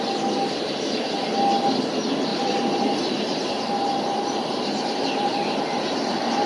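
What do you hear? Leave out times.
A siren wailing.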